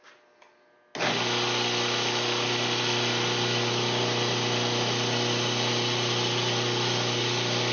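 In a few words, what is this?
belt grinder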